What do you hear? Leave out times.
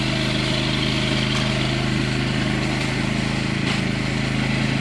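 A remote-controlled lawn mower's 13 hp Tosaka petrol engine runs at a steady speed with an even hum. It grows gradually louder as the mower comes closer.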